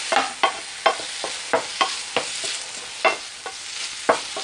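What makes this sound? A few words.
spatula stirring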